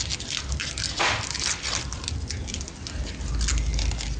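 Thin stretchy PE plastic film being pulled off a roll and wrapped tightly around an air-layering bundle, crinkling and crackling faintly in small irregular bursts.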